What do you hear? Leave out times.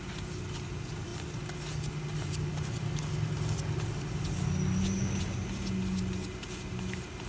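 Electric fan humming steadily, with faint soft dabs and strokes of a glue brush on napkin paper.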